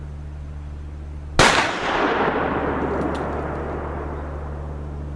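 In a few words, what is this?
revolver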